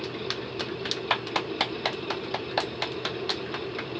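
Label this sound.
machine hum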